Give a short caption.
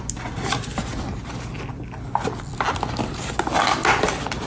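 Takeout food packaging being handled and crinkled: irregular rustling with two sharp snaps.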